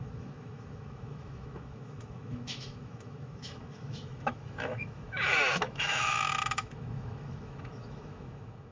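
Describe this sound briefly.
Wooden window shutter being unlatched and swung open: a few sharp clicks from the latch.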